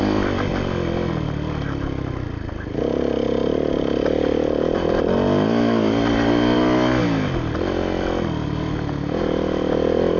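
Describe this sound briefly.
Yamaha YZ dirt bike engine being ridden, its pitch climbing and dropping again and again with the throttle.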